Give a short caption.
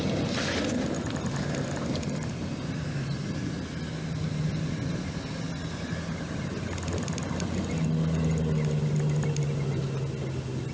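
A 5.3-litre V8 gas engine in a GMC Sierra pickup running.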